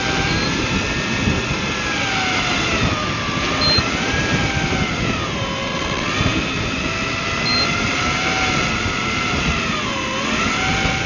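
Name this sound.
fishing reel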